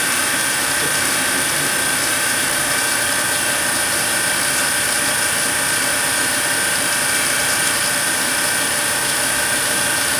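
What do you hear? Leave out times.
Handheld Tesla coil buzzing and hissing steadily while it drives a glowing discharge through low-pressure krypton in a glass bottle.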